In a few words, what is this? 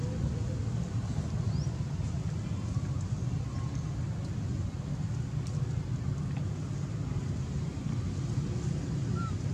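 ambient noise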